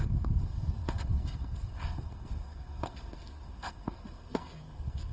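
Tennis ball struck by rackets and bouncing on the court in a rally: sharp, loud pops about a second and a half and four and a half seconds in, with fainter hits and bounces from the far end between them. Wind rumbles on the microphone underneath.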